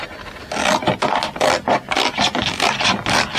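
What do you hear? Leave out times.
Scissors cutting a clear sheet of fused laminating-pouch plastic.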